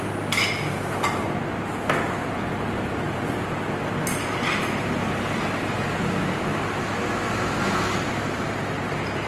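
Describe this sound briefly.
Ice being stirred with a long bar spoon in a glass mixing glass: a steady swirling rattle of ice against glass.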